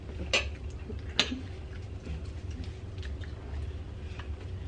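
Eating sounds at a table: two sharp clicks of forks on plates in the first second and a half, then fainter small clicks and chewing over a low steady hum.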